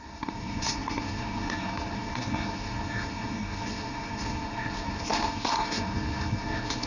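Tennis ball struck by a racket on a serve: two sharp cracks about a third of a second apart, a little over four and a half seconds in. Steady outdoor background noise and a few faint taps run underneath.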